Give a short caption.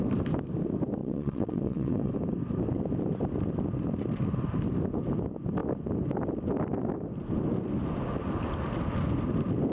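Wind buffeting the microphone as it moves along a road: a loud, steady rumbling noise with no let-up.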